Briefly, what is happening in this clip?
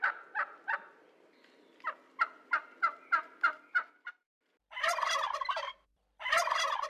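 Wild turkey calling.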